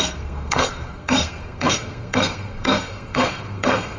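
A hammer driving a nail into a block of wood with a steady run of even blows, about two a second, each a sharp knock with a brief ring.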